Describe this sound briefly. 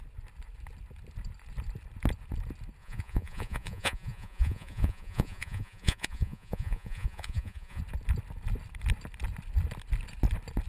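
A running dog's strides jolting the GoPro strapped to its Fetch harness: a steady run of thumps and knocks over a low rumble.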